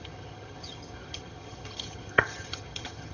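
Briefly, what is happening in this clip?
Gloved hands handling trading-card packaging.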